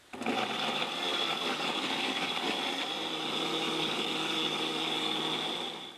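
Countertop electric blender grinding fresh red chillies into a paste. The motor starts abruptly about half a second in, runs steadily with a high whine, and stops near the end.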